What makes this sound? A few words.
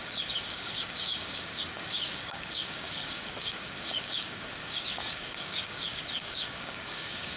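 chirping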